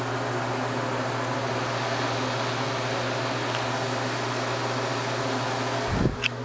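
NuTone bathroom exhaust fan running with a steady hum and rush of air. It cuts off abruptly near the end, as it is switched off, with a thump just before and a few knocks just after.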